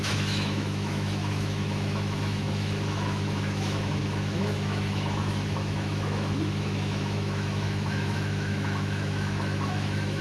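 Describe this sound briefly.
A steady low mechanical hum with several fixed pitches, like an electric motor or fan, at an even level throughout.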